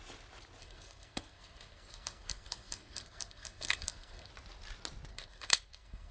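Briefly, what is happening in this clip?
A player's footsteps and movement give a low rumble, with scattered sharp cracks from airsoft guns and BB impacts at irregular intervals.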